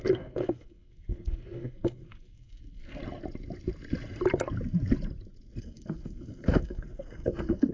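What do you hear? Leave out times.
Muffled water sloshing and gurgling heard through a camera held underwater, with frequent irregular clicks and knocks.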